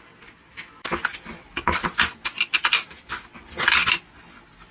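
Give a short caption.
Irregular metal clicks, taps and scrapes of hand tools on the parts of a disassembled old Siemens angle grinder: a pointed tool scraping a part and a screwdriver working the screws of the bearing plate in the metal housing. The sounds come in short clusters with brief pauses.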